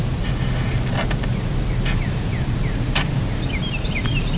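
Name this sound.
bird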